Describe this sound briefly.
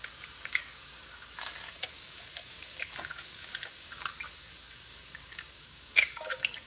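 Kitchen handling sounds while food is prepared: scattered clicks and knocks of utensils and dishes.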